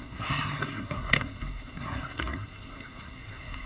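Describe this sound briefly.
Water splashing and sloshing as a landing net is worked beside a kayak and a hooked thick-lipped grey mullet thrashes at the surface, with a few sharp knocks in between.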